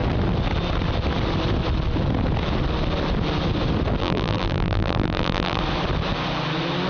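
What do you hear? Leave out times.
Hexacopter's electric motors and propellers humming, heard from on board, the pitch wavering and gliding up and down as the craft flies, over a steady rush of wind on the microphone.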